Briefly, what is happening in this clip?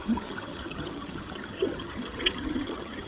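Shallow river water trickling and splashing over rocks, a steady noisy wash dotted with small clicks.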